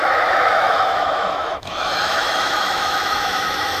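Air rushing through the bellows of a Sonola SS5 piano accordion with no notes sounding, as when the air-release valve is held open, in two long whooshes with a brief break just under two seconds in.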